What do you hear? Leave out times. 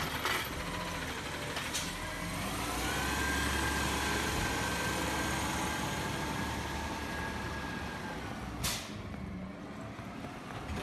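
Automated side-loader garbage truck running as its hydraulic arm lifts a compost cart and empties it into the hopper, the cart banging several times.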